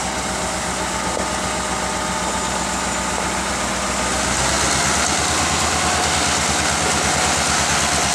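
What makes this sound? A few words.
diesel locomotive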